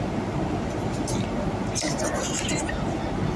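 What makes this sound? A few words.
paper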